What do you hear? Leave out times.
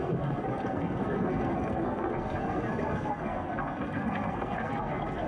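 Underwater bubbling and gurgling of scuba exhaust bubbles from an open-circuit regulator, heard through an underwater camera housing.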